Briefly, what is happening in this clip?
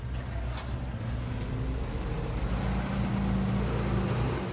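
Diesel engine of heavy earthmoving machinery running, its note rising and falling with load.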